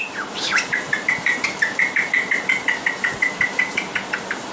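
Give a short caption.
White-bellied caique whistling.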